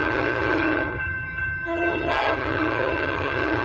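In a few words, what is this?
train horn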